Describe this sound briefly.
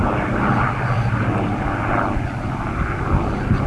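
Aircraft engine running overhead, a steady drone with a low hum under a rushing noise.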